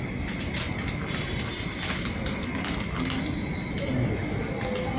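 Thin plastic carry bag crinkling in a few short rustles as it is handled, over a steady background hiss with a faint steady high tone.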